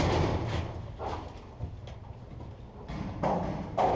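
Footsteps and gear rustling from a paintball player on the move. The noise fades about halfway through, and two sharp knocks come near the end.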